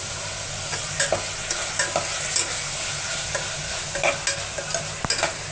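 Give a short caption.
Chopped onions and tomatoes sizzling in an open pressure cooker, with a steady hiss, while a metal spatula stirs them and clinks and scrapes against the pot.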